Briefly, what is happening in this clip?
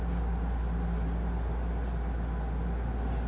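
Inside a TTC Toronto Rocket subway car running on the line: a loud, steady rumble of wheels and traction motors, with a low hum that comes and goes and a few faint clicks.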